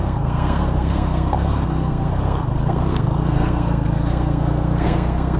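Suzuki GS150 motorcycle's single-cylinder engine running steadily under way.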